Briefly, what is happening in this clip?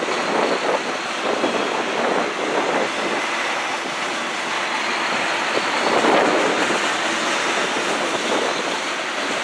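Double-stack intermodal container train passing at speed: a steady rush of steel wheels on rail from the well cars.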